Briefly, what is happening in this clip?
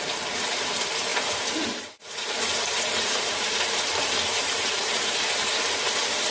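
Potatoes, tomato and onion frying in hot oil in a nonstick wok: a steady sizzle.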